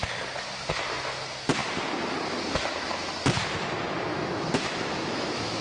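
Consumer aerial fireworks launching and bursting: about six sharp bangs at irregular intervals, roughly a second apart, over a steady hiss.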